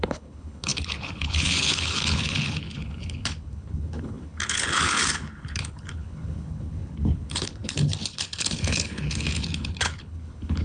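Small toy cars rolling across a hard floor in two short runs, then a quick string of clicks and clinks as they are pushed by hand into a line and knock against each other.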